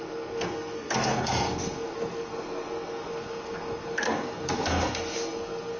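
Ratchet torque wrench being worked on a Delphi diesel injector's valve nut held in a bench fixture, with two short bursts of ratchet clicking, about a second in and again about four and a half seconds in, as the new valve is clamped to a set torque. A steady hum runs underneath.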